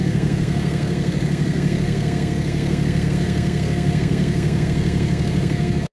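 A boat's motor running steadily at a constant speed, a low, fast-pulsing hum. The sound cuts out for a moment about five and a half seconds in, then resumes.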